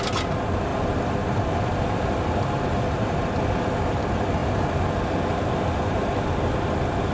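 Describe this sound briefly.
Boeing 737 Classic flight simulator's engine and airflow sound: a steady jet rumble with a constant hum, from the one engine still running with its thrust stuck high after a simulated governor failure.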